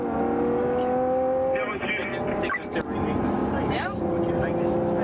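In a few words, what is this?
car engine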